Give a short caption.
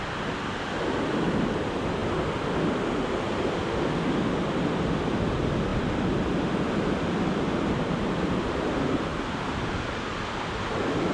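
Whitewater river rushing over granite boulders.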